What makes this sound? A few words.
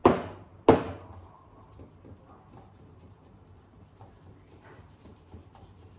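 milk pitcher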